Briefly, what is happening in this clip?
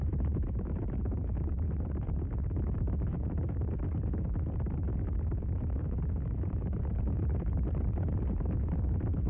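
Continuous heavy low rumble of a herd of zebras galloping, hooves drumming together with no single beats standing out.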